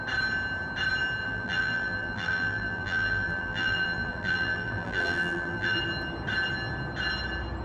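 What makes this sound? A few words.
train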